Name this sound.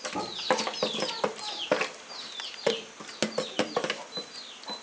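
stirring pot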